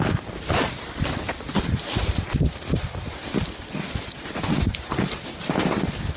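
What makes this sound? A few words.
footsteps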